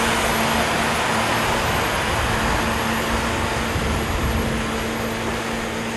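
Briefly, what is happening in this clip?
Heavy military diesel vehicles running.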